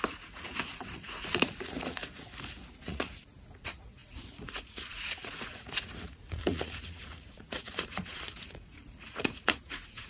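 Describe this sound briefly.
Crumbly chunks of a baking soda and sand mix being crushed and rubbed between fingers: a steady gritty crunching and crumbling, with many sharp little snaps as pieces break.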